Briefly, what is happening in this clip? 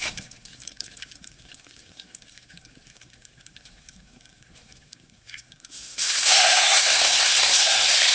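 A metal spatula clinks against a steel wok of hot oil.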